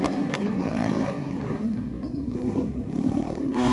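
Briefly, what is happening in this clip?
A mini tractor's engine running steadily.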